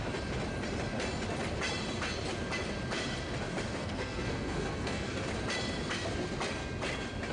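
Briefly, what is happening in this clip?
Cars of a long mixed freight train rolling past close by: a steady rumble of steel wheels on rail with clickety-clack as the wheels cross rail joints.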